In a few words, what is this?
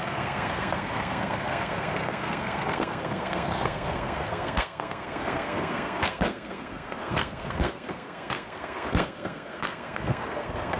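firework cake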